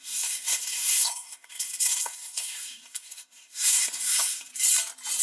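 Metal clinking and scraping in two spells, with a few sharp knocks, as the steel submarine hull shifts in its roller cradle and its hoist chains rattle. A steady low hum runs underneath, dipping briefly in pitch every second or so.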